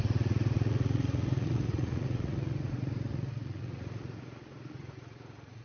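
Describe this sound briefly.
Motorbike engine running as it rides along.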